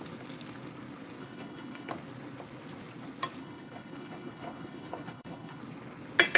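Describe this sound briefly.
Chicken pieces simmering and sizzling steadily in their juices in a metal wok.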